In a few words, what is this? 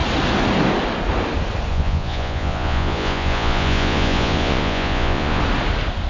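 waves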